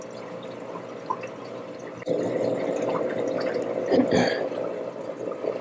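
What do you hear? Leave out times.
Water trickling and dripping in a reef aquarium's sump, with hands handling plastic tubing and cables.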